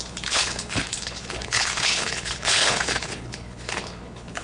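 Foil trading-card pack wrapper being torn open and crinkled by hand, in irregular rustling bursts. The loudest bursts come about two and three seconds in.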